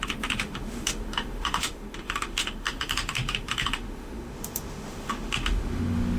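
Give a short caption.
Typing on a computer keyboard.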